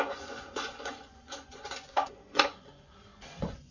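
Violin strings being slackened off: wooden tuning pegs turned in the pegbox, giving a series of about eight sharp clicks and creaks, with faint ringing from the loosening strings.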